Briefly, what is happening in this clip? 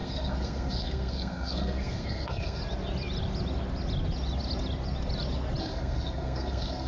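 Outdoor ambience: dense, continuous high chirping over a steady low rumble, with a few sharp isolated clicks.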